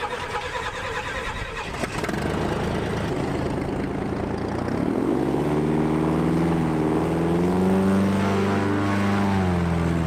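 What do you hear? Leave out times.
Airboat engine and propeller running loudly.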